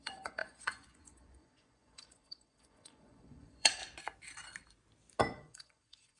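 A wooden spoon knocking and clinking against a glass bowl while stew is scooped and spooned out: a few sharp knocks, the loudest about three and a half and five and a half seconds in.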